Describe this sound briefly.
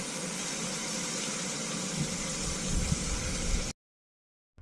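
Breaded catfish nuggets frying in oil in a small cast iron skillet on a canister gas stove: a steady sizzle.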